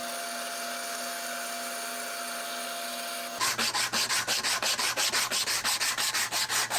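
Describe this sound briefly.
Band saw running steadily as it cuts a wooden hammer-handle blank, with a steady hum tone.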